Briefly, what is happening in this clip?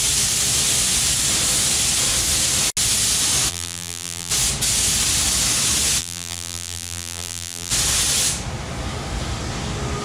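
Gravity-feed compressed-air paint spray gun hissing steadily as it sprays paint onto an engine block.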